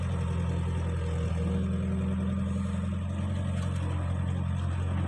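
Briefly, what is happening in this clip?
Caterpillar E70B excavator's diesel engine running steadily under hydraulic load while the boom and bucket dig and lift wet mud. A few sharp knocks sound over it.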